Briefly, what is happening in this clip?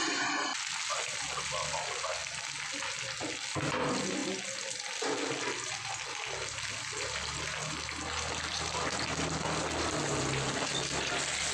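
Fish frying in hot oil in a pan: a steady sizzle and crackle.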